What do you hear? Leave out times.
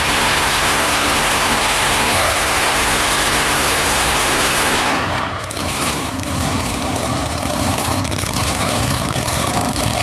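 Multi-engine modified pulling tractor at full throttle under load, its engines screaming with a wavering pitch.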